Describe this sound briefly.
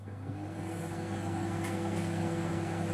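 Microwave oven running: a steady hum that starts at once.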